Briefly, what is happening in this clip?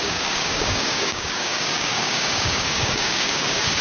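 Waterfall plunging onto rocks: a steady rush of falling water that grows steadily louder as it is approached.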